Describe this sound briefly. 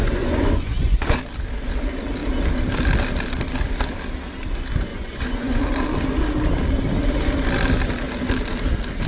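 Ibis Ripmo mountain bike riding down a dirt trail: wind rushing over the camera microphone and tyres rumbling on the ground in a steady, loud noise that briefly dips a few times.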